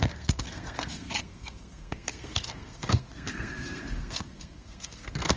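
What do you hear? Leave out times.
Baseball trading cards being thumbed off a stack one after another: faint sliding and rustling of card stock, with irregular small clicks as card edges snap past each other.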